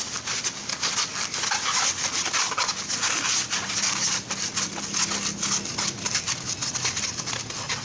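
Hands rubbing, squeezing and pressing a foam sponge element onto the rubber-rimmed frame of a Kijang Innova air filter: a continuous string of short scratchy rustles.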